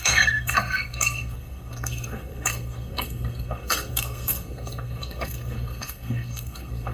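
Close-miked chewing of a spoonful of vegetable biryani: soft, irregular mouth clicks and wet chewing sounds, with a few sharper clicks near the start as the metal spoon scoops from the plate.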